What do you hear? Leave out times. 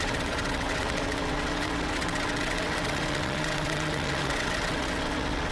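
Super mini race truck's engine at speed, heard from inside the cab: very loud and steady, rising slowly in pitch.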